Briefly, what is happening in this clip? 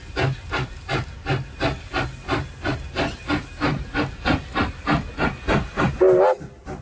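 Steam locomotive of the Victorian Railways K class, a 2-8-0, working a train.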